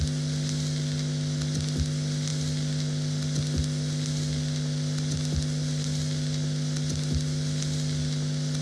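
Ambient drone soundtrack: a steady low hum of two held tones under a crackling, sizzling hiss, with a soft low pulse about every two seconds.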